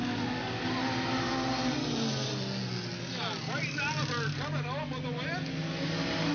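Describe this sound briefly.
Renegade-class stock cars racing on a short oval. The engines rise and fall in pitch again and again as the cars go through the turns and pass close by.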